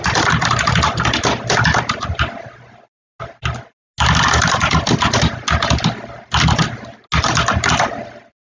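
Typing on a computer keyboard: rapid runs of keystrokes in several bursts with short pauses between them, ending about eight seconds in.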